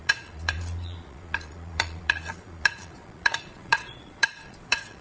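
Urad dal frying in hot olive oil in a stainless steel pan: sharp, irregular pops, about two a second, each with a short ring from the pan, over a low steady hum.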